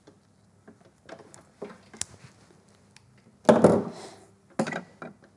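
TPS electrical cable and side cutters being handled: soft rustles and small clicks, with a louder rustle of the cable about four seconds in.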